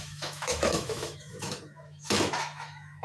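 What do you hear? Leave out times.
Metal spoon and cookware clinking: a handful of separate sharp knocks and clinks against the aluminium pressure cooker and dishes.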